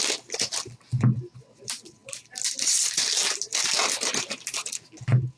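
Trading-card pack wrappers being torn open and crinkled by hand, in two longer spells of tearing and rustling with brief pauses between.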